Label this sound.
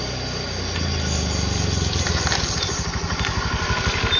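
engine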